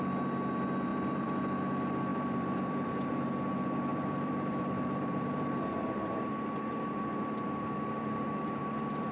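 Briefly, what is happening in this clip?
Cummins ISM inline-six diesel and Allison B500R automatic transmission of a 2010 MCI D4500CL coach running steadily at speed, heard from inside the passenger cabin, with a thin high whine above the engine note.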